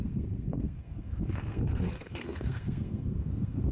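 Wind rumbling on the microphone, with a few faint metallic clinks about halfway through.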